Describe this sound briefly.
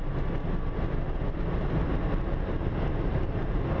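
Steady rushing and rumbling cockpit noise of an Airbus A380 on final approach: airflow past the flight deck and engine noise.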